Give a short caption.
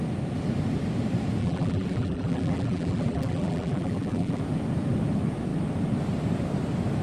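Pacific Ocean surf breaking on a beach.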